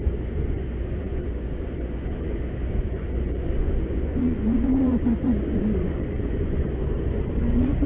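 Loud, steady roar of a fire hose nozzle spraying a wide fog stream, mixed with the roar of a large fire burning on a railroad tank car. It grows louder about three and a half seconds in, and a muffled wavering tone sounds twice in the second half.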